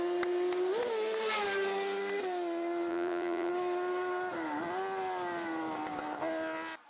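Race car engine at high revs, holding a steady high note. Its pitch jumps briefly about a second in, two and a half seconds in and near five seconds. The engine sound cuts off suddenly near the end.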